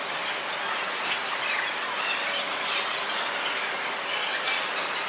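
Steady ambient noise of a large airport terminal hall: an even hiss with scattered faint, short high squeaks.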